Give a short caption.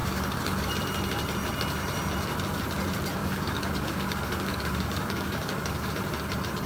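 John Deere 4240 tractor's six-cylinder diesel engine running steadily while the feeder wagon unloads feed into a bunk.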